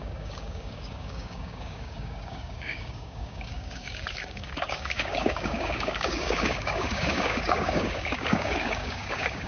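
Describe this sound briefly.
Someone wading through shallow pond water.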